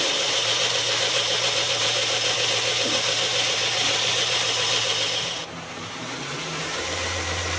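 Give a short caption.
Belt grinder running with a steel knife blade held to the 240-grit belt on the flat platen: a steady, loud hiss of abrasive on steel over the motor's hum.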